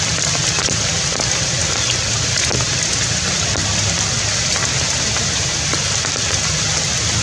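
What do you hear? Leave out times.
Steady hiss of rain falling on foliage.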